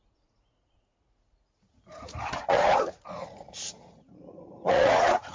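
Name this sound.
dog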